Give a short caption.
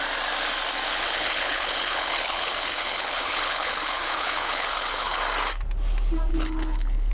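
Electric hedge trimmer running steadily, its reciprocating blades cutting through thuja foliage as it is drawn along the tree.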